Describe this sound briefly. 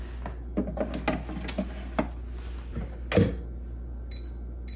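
Pampered Chef Deluxe Air Fryer being loaded: metal rack and door clatter.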